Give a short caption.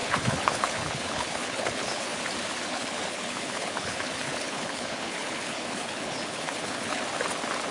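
Steady rain.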